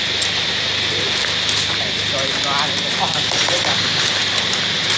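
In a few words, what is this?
insects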